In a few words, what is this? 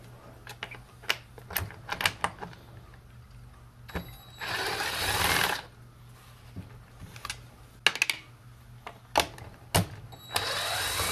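impact driver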